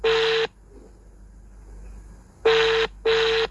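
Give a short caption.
Telephone ringback tone played through a phone's speaker.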